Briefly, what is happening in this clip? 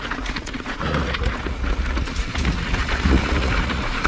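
Mountain bike descending a rocky trail: knobby tyres crunching over loose rock and gravel, with the bike rattling over the bumps.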